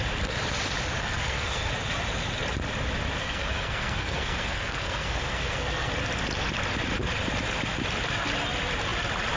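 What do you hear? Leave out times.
Steady rushing and gurgling of floodwater swirling in a waterlogged street.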